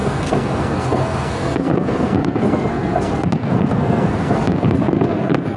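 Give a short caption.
Aerial firework shells bursting again and again.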